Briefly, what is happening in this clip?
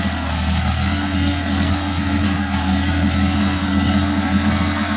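Diesel engine of a Sonalika DI-50 RX tractor running steadily at a constant speed while it pulls a tillage implement through wet paddy-field mud.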